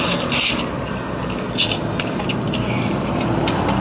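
Someone eating ramen noodles: a short slurp about half a second in and a smaller one near two seconds, then a few faint clicks, over a low steady hum.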